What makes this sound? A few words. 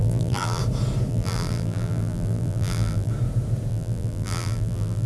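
breathing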